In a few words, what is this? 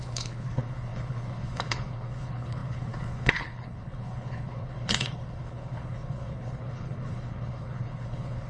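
power tool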